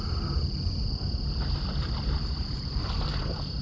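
Insects, likely crickets, chirring in a steady, unbroken high buzz, over a low rumble of wind on the microphone.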